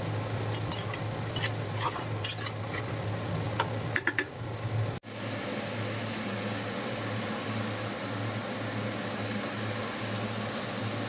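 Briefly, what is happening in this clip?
Metal spatula stirring and scraping sliced ridge gourd and egg around a nonstick frying pan, with frequent sharp clicks against the pan over a sizzle and a steady low hum.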